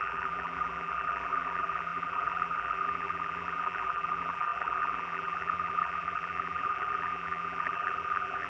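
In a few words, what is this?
airplane engine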